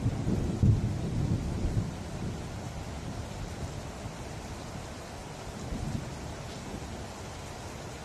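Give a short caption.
Night thunderstorm: rain falls steadily throughout.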